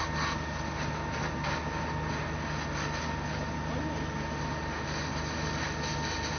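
Fire truck engine running steadily: a low drone with a constant high whine. A few faint crackles come through here and there.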